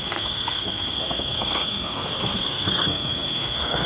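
Night insects, crickets, in a steady chorus: a continuous high-pitched ring at two pitches, with a faint click about half a second in.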